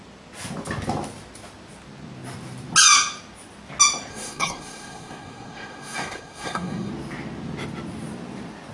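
French bulldog puppy giving short, high-pitched whining squeals, the loudest about three seconds in, with two quieter ones a second or so later. A quieter low rumble lasts about two seconds near the end.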